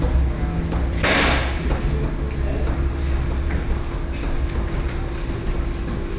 Museum of Contemporary Art, Taipei - Museum lobby
in the Museum lobby, Wood flooring, Sony PCM D50 + Soundman OKM II
Taipei City, Taiwan